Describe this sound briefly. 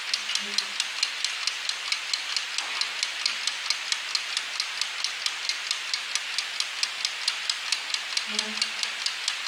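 Mechanical wind-up kitchen timer with a plastic case.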